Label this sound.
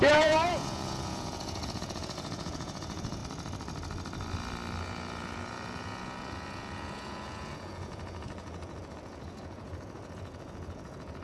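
mini bike engine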